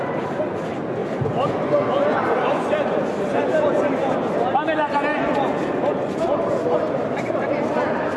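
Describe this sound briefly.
Coaches and spectators shouting over one another in a large sports hall, many voices overlapping throughout. Occasional sharp thuds of kicks and punches landing cut through.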